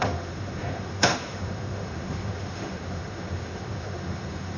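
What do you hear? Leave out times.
Steady low hum from kitchen appliances.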